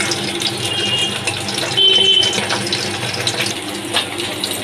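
Bhola fish sizzling as they fry in hot oil in a wok: a steady crackling hiss, with a brief louder patch about two seconds in.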